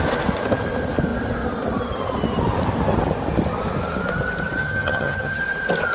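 Emergency-vehicle siren wailing, its pitch falling slowly, rising again about halfway through, then falling once more, over street traffic noise.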